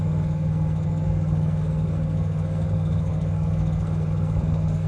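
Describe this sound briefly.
Twin-turbo drag car's engine cruising steadily at about 2,350 rpm, heard from inside the cabin.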